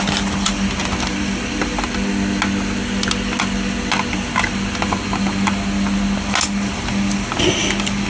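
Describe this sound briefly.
Small screwdriver clicking and scraping in the screws of a plastic VHS cassette shell, with the cassette being handled while the screws are taken out: scattered sharp clicks and taps at irregular intervals, a few much louder ones, over a steady low hum.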